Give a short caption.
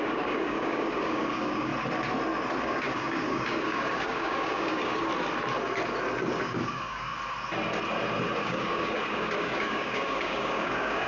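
OO gauge model train running on its track: a steady whirr of the small electric motor and wheels, with scattered clicks from the wheels on the rails.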